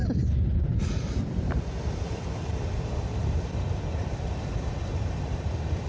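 Steady low wind rumble on the microphone.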